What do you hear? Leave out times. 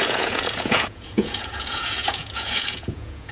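Espresso-making sounds.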